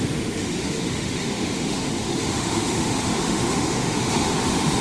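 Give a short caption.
Sea waves breaking and washing up on a sandy beach.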